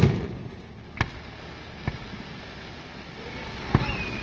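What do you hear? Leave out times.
Aerial fireworks shells bursting.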